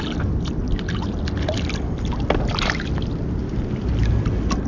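Water splashing and dripping as a small fish is netted and the landing net is lifted out of the water, with many short splashes and drips over a steady low rumble.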